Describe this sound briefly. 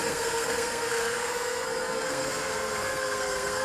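The four EMAX MT2204 2300KV brushless motors and 5-inch propellers of a 250-size racing quadcopter whining under a steady hiss, heard from the onboard camera.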